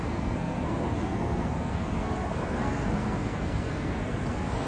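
Steady road traffic noise, an even rush with no single vehicle standing out.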